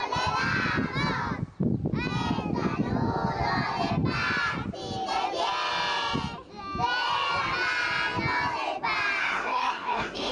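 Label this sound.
children's chorus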